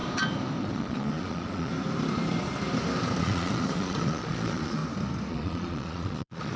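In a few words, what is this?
mechanical rumble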